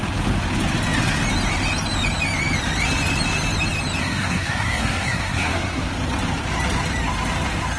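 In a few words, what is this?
dump truck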